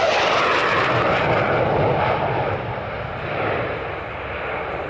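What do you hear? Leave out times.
Blackburn Buccaneer's twin Rolls-Royce Spey turbofans in a flypast.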